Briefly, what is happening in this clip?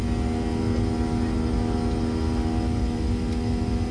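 Jet airliner engine noise heard inside the cabin during the climb: a loud, steady drone over a low rumble, with a few steady tones.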